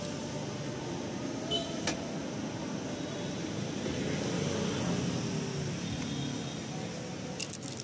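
Steady background noise, like distant traffic or a fan, with one sharp click about two seconds in. A few crisp crackles come at the very end as a piece of grilled rice paper is bitten.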